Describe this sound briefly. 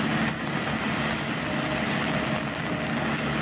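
Diesel engine of an amphibious pontoon-track excavator running steadily, a constant hum.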